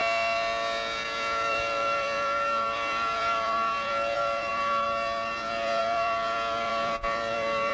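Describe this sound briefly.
Federal Signal 500AT outdoor warning siren sounding a steady two-tone chord as a tornado-drill alert, its loudness swelling and dipping slightly.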